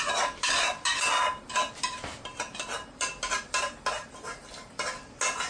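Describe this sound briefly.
Metal spoon scraping and knocking against the inside of a stainless steel pot while scooping out barbecue sauce: many quick strokes, each with a slight metallic ring.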